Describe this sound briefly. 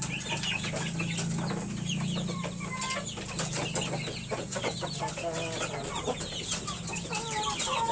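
Chickens clucking, with chicks peeping in quick high chirps throughout.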